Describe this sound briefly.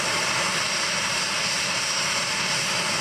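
A-10 Thunderbolt II's twin General Electric TF34 turbofan engines running on the ground, a steady high whine over jet rush.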